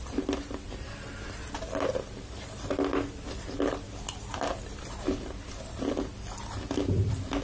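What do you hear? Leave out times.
Close-miked biting and chewing of a piece of food, with scattered crunches and mouth clicks.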